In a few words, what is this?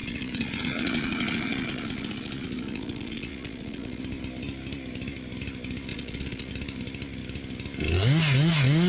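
chainsaw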